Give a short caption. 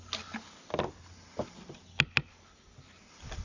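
Fillet knife and fish being handled on a wooden cutting board: a handful of short, sharp knocks and clicks, two of them close together mid-way, with low rumbling between them.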